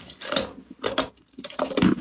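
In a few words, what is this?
ice chewing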